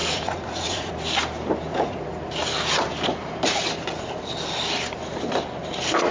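Sheets of double-sided scrapbooking paper shuffled and slid over one another by hand: a run of irregular papery swishes and rubs, with a louder swish about five and a half seconds in.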